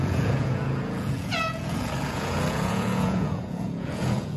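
Several V8 demolition derby car engines running and revving as the cars push against each other, with a brief high squeal about one and a half seconds in.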